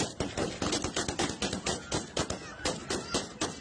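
Rapid rifle fire into the air, about five shots a second throughout.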